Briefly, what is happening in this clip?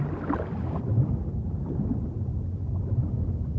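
Muffled, low rumble of moving water heard from underwater, with little treble.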